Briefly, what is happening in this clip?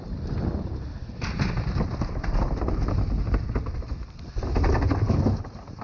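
Downhill mountain bike ridden fast down a rough dirt trail: heavy wind buffeting on the microphone over the rumble of tyres on dirt and stones, with frequent knocks and rattles from the bike over bumps.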